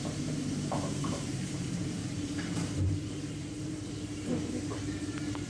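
A whisk clinking lightly now and then against a frying pan over a steady low hum, with one dull thump about two and a half seconds in.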